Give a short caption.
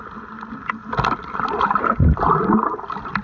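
Muffled water sloshing and gurgling around a camera in the water, with frequent irregular knocks and low thumps throughout.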